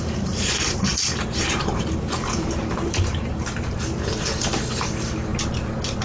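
Chewing and lip-smacking on fried chicken, with scattered wet mouth clicks and one louder sharp noise about a second in.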